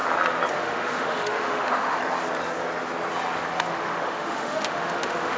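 A steady engine drone holding one constant pitch, over outdoor city ambience with faint distant voices.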